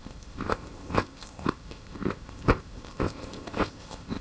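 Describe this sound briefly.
Close-miked chewing and dull crunching of crumbly white chunks, irregular crunches in quick succession.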